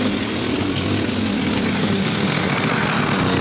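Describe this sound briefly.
Gas-engined walk-behind lawn mower with a rear grass bag running steadily while mowing grass.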